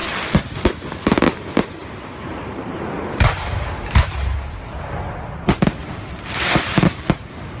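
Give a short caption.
Aerial fireworks display: a rapid, irregular series of sharp bangs as shells and comets burst.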